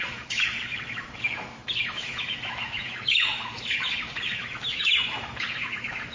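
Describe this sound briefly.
A flock of budgerigars chattering and warbling without a break.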